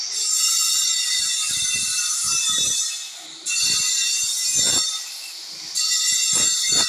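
Handheld angle grinder running with a high whine and cutting into marble pulpit panelling, the screech rising and falling as the disc bites in several stretches of one to three seconds, the longest near the start.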